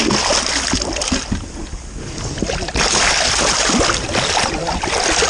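Hooked walleye thrashing and splashing at the water's surface as it is brought in, with a stronger stretch of splashing from about three seconds in.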